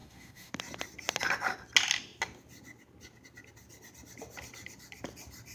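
A hand rubbing chalk off a small chalkboard in uneven dry strokes, with a few sharp knocks, loudest about one and a half seconds in.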